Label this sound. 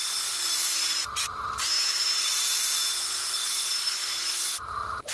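drill press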